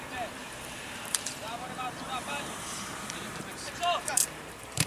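Spectators chatting in short phrases around a football pitch over an outdoor background, with one loud, sharp knock a little after four and a half seconds in.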